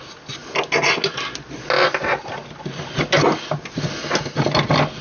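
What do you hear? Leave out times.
Irregular metallic clinks and knocks as a small bench vise is loosened by its sliding T-handle and a plywood board is worked free of its jaws.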